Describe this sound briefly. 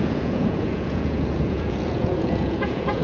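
Busy city street traffic heard from a moving bicycle: a steady din of cars and buses.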